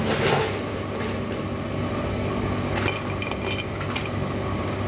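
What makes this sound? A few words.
ice in glass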